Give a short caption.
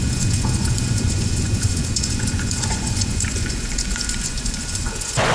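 Underwater sea ambience: a steady low rumble with scattered faint clicks and crackle.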